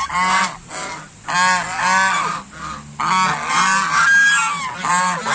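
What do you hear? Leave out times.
A flock of white domestic geese honking.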